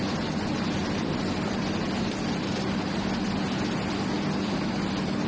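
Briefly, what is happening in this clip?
Steady mechanical hum over a broad rushing noise, unchanging throughout.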